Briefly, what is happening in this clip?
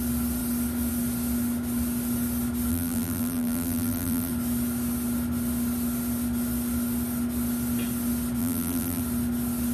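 Electrostatic paint sprayer running as it sprays: a steady hum under a constant hiss of atomised paint.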